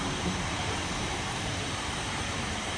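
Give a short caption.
Passenger coaches rolling away over the rails with a clickety-clack.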